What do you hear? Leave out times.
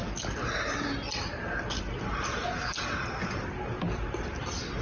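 Close-up chewing of a mouthful of food, with wet lip smacks and mouth clicks.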